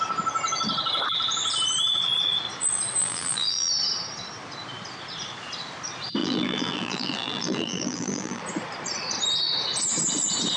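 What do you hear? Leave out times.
Several songbirds chirping and singing in short, high phrases throughout.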